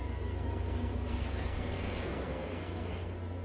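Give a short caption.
VIA Rail F40PH-2D diesel locomotive, an EMD 16-cylinder two-stroke, pulling a passenger train away from the station.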